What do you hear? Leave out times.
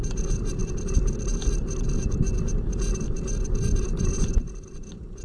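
Low wind rumble on a cyclist's camera microphone mixed with the engines and tyres of city traffic, with scattered light rattles and clicks.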